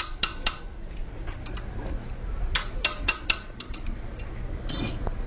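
Metal clinking in two quick runs of ringing strikes, like tools or small steel engine parts knocking together, with a short scraping rasp near the end, over a steady low hum.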